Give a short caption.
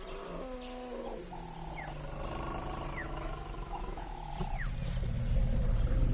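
African elephants vocalising.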